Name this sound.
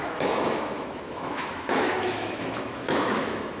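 tennis racket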